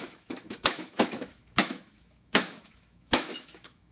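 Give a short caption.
A claw hammer repeatedly striking a stainless-steel Viking Professional coffee maker on concrete: about a dozen sharp metallic bangs at irregular intervals.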